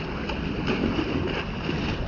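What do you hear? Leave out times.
Wind buffeting the microphone over choppy water slapping and splashing against concrete pier pilings.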